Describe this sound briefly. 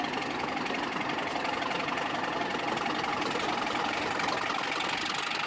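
Class 31 diesel-electric locomotive's English Electric V12 engine running under way, heard from the cab window.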